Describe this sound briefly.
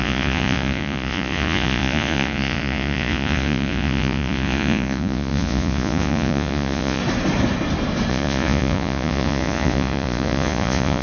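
Intermodal freight train cars rolling past at speed: a steady rumble of steel wheels on the rails, with a constant clickety-clack of wheels over rail joints.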